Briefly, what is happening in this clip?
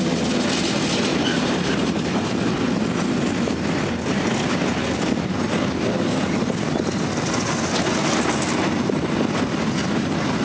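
Intermodal container freight train passing close by, its wagon wheels making a steady loud rumble and clatter on the rails.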